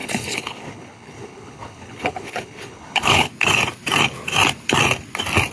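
A metal-bladed hand digger stabbing and scraping into dry, stony clay soil: light scrapes at first, then about seven quick, sharp strokes from about three seconds in.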